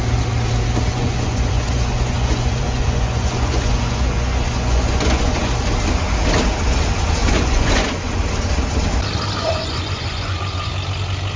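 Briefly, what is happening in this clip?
School bus engine running as the bus drives, heard inside the cab as a steady low drone with knocks and rattles.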